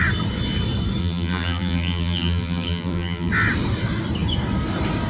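Birds calling: a short harsh call three times, at the start, about three and a half seconds in and near the end, with smaller chirps between, over a low steady rumble.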